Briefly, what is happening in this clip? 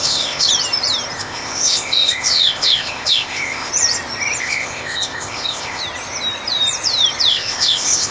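Birdsong.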